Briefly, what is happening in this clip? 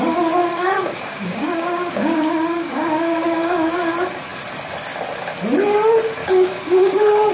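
Harlequin macaw singing.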